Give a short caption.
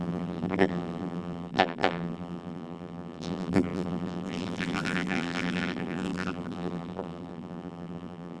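Water running steadily from a kitchen tap.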